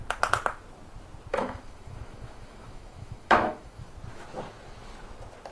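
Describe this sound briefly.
A few brief clicks and rustles of gloved hands handling fibreglass-repair supplies in a cardboard box.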